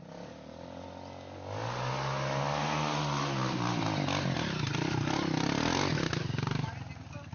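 Dirt bike engine revving hard as it climbs a steep dirt trail, growing loud about one and a half seconds in, its pitch rising and then falling, and easing off near the end as the bike tops the climb.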